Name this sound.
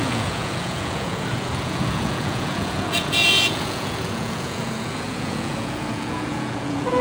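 vehicles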